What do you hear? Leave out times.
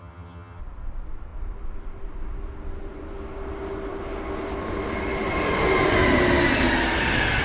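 Train passing through the station.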